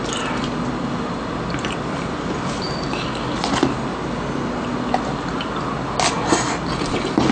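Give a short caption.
A person chewing and eating stir-fried pork with chopsticks.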